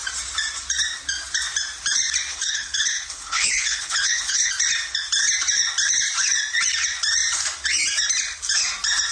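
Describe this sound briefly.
Cockatiels in breeding condition chattering without a break, a dense overlapping mix of chirps, whistles and squawks: a recording of cockatiel mating calls.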